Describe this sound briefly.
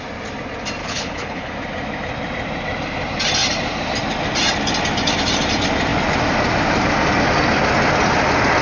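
Class 47 diesel locomotive with its Sulzer twelve-cylinder engine, hauling coaches into the station. It grows steadily louder as it approaches and passes close by, with the rumble of the train and a few short high-pitched clicks along the way.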